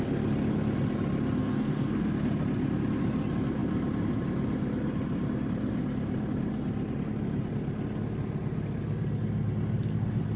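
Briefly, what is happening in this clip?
Kubota four-cylinder diesel engine of a Bobcat E26 mini excavator idling steadily.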